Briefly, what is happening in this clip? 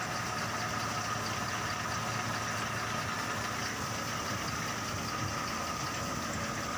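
KING belt-driven thresher running steadily while threshing, powered by a tractor engine: a constant mechanical hum of engine, belts and drum with a steady high whine.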